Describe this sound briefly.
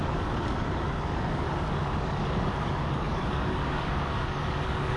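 Motorcycle ride in traffic: the bike's engine running at a steady pitch under continuous wind and road noise.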